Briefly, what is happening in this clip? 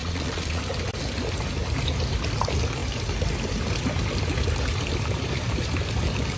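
Water from small waterfalls and fountains spilling and trickling steadily into a garden koi pond, with a low rumble underneath.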